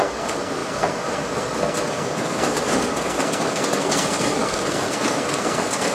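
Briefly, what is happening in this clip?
RISO ComColor 9050 high-speed inkjet printer with high capacity feeder and finisher starting up and running a 500-sheet duplex job: a steady mechanical whir with two constant hum tones and a rapid, continuous clatter of sheets feeding through.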